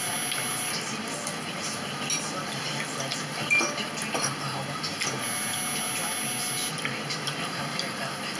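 Forks clinking and scraping on dinner plates during a meal, with a few sharp clinks over a steady background hum.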